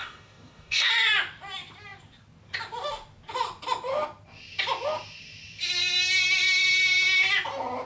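Newborn baby crying: short wails and fussing sounds, then one long, steady wail near the end.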